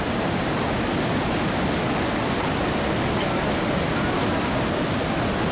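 Manavgat River white water rushing over rocks and a low waterfall, a steady, unbroken rush of water.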